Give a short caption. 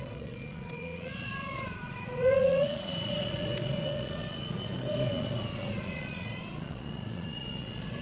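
Electric ducted-fan whine from a radio-controlled Freewing Eurofighter foam jet flying aerobatics. The pitch rises and falls as the throttle changes.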